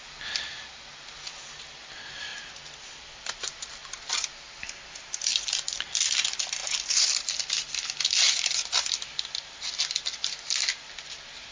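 The wrapper of a 2020-21 Upper Deck Series 2 hockey card pack crinkling and tearing as it is ripped open by hand, a rapid run of sharp crackles that comes in about two and a half seconds in and stops shortly before the end.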